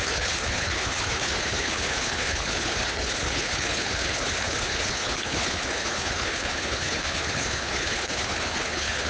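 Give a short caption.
Light rain falling on a slow river and its grassy bank, a steady even hiss with a low rumble underneath.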